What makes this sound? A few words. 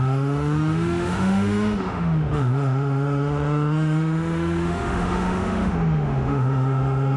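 car engine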